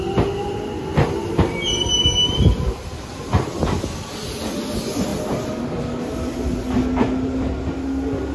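Seibu New 2000 series electric train pulling away from a station platform: the traction motors hum, rising in pitch as it gains speed, and the wheels clack over rail joints. There is a brief high squeal about one and a half seconds in, and a steady low hum in the second half.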